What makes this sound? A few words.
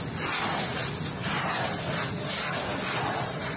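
gravel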